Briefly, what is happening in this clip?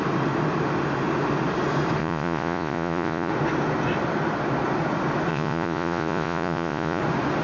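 Steady, loud rumble of engines and rushing air heard inside an aircraft cabin in flight.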